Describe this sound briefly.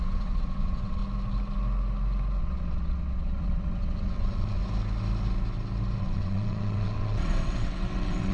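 Engine of a vehicle running under way on a climbing mountain road, heard onboard with wind and road noise on the microphone.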